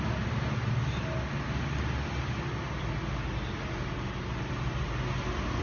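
Steady low rumble and hiss of background noise, with a faint tick about two seconds in.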